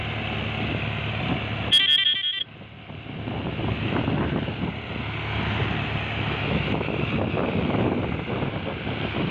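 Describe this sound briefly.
Farm tractor diesel engines running steadily under load, with a low droning hum.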